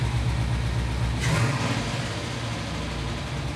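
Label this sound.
pickup engine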